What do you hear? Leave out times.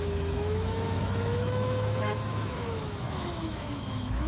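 Heavy dump truck's diesel engine pulling away and accelerating past. The engine note climbs and drops back several times as it shifts through the gears.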